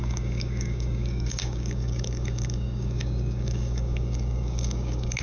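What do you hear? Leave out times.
Cat eating dry kibble.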